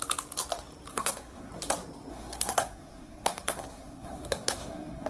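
Irregular sharp crunches and crackles of crunchy spicy snacks being bitten and chewed.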